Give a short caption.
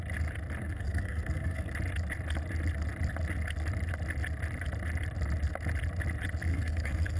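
Wind buffeting the microphone of a GoPro camera on a moving bicycle: a steady, loud low rumble with a rushing hiss above it.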